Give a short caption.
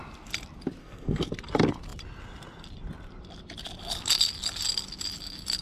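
Clicks, scrapes and rattles of fish-handling gear: a plastic lip-grip clamp and metal pliers clattering against a hooked plug lure as a striped bass is lifted and unhooked.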